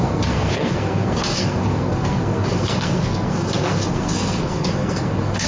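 Scattered light clicks and taps from small tools and eyelash-extension supplies being handled, over a steady low hum.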